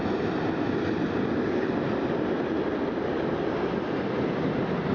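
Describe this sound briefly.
SBB double-deck passenger train rolling past alongside the platform: a steady rumble and rattle of steel wheels on rail.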